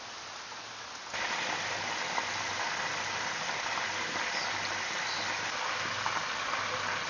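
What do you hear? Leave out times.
Chicken wings deep-frying in hot oil in a pan.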